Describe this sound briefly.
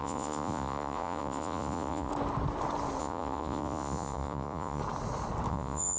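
Electric bike riding a packed dirt trail: the tyres rumble and crunch over the ground.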